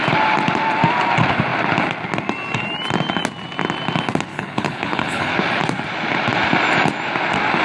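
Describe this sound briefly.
Aerial fireworks shells bursting overhead in quick succession, a dense, continuous run of bangs and crackling pops.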